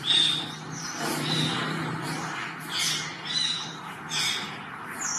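Birds chirping: faint, short, high calls repeated about once a second, over a faint low hum.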